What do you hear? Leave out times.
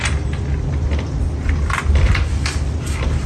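ARB Touring retractable awning being handled and rolled up: a few short, light clicks and knocks from its frame and canvas, over a steady low rumble.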